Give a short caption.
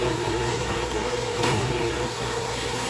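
Hydraulic power unit of a Pines 075 CNC tube bender running with a steady whine.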